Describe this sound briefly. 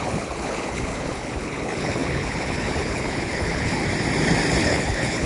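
Sea surf washing steadily against the rocks of a seawall, mixed with wind on the microphone.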